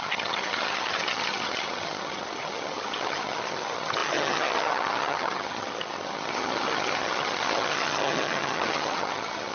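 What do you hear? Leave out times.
Sea waves washing ashore, each breaking and swelling into a rush of surf.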